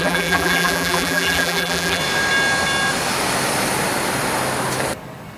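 Railroad crossing signal's bell ringing over the loud noise of a passing train. The bell stops about three seconds in as the flashing lights shut off. The train noise cuts off suddenly near the end.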